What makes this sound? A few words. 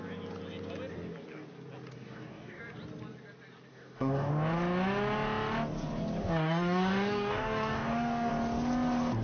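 tire inflator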